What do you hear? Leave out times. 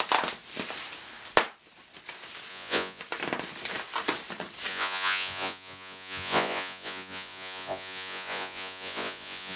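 Plastic bubble wrap crinkling and rustling as it is pulled and unwrapped by hand, with a few sharp snaps along the way.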